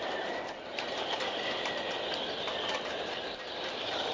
Granville, France - tempête/port du hérel/plus fort
same place/time
louder
23 December 2013